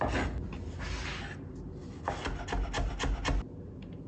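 Chef's knife cutting a spring onion on a wooden cutting board. A scraping slicing stroke comes first, then a quick run of about six or seven knife strikes on the board in the second half that stops shortly before the end.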